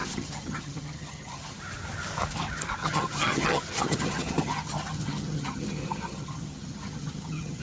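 Dog panting and running on grass, with a few louder scuffs about three and a half seconds in as it passes close.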